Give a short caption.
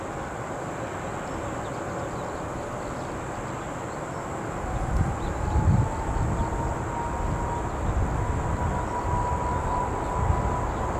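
Turbofan engines of a distant Boeing 777-300 spooling up for takeoff.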